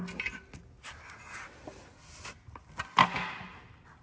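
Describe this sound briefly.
Metal parts clattering as they are handled and set down.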